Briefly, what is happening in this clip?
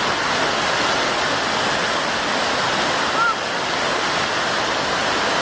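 Waterfall and the cascading stream at its foot rushing, a dense steady roar of falling water.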